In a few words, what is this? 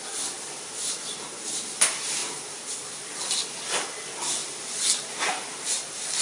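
hair scratching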